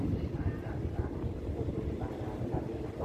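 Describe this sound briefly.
Thai railway passenger coaches rolling slowly past on the adjacent track: a steady low rumble of wheels on rail, with a steady hum underneath.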